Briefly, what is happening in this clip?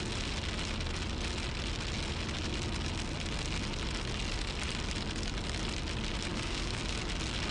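Rain and pea-sized hail hitting the windshield and roof of a moving car, heard from inside the cabin over steady road and engine rumble.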